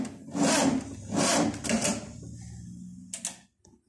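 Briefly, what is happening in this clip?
Starter motor cranking a VW Type 4 two-litre air-cooled engine.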